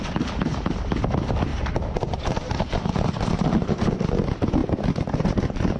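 Rapid, dense gunfire, many shots a second and overlapping, over the low rumble of a moving armoured vehicle.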